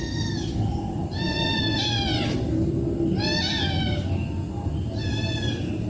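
A kitten mewing four times in high-pitched cries, one of them dropping in pitch at its end, as the mother cat grabs it by the scruff of the neck.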